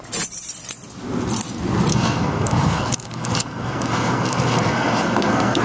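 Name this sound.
metal clicks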